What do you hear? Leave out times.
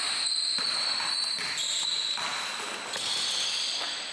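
Basketballs bouncing on a gym's hardwood court, with several separate thuds against steady gym background noise.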